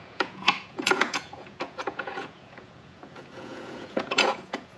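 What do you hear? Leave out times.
Knocks and clatter of handling.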